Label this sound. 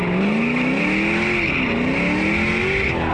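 drift car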